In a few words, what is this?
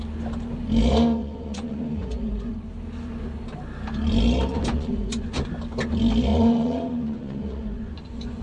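4x4 engine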